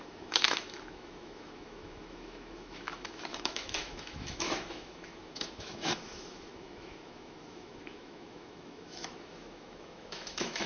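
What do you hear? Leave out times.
Packaging being handled: a plastic bag crinkling and white foam packaging blocks rubbing and knocking as they are lifted out of a cardboard box, in irregular bursts of rustling with short knocks.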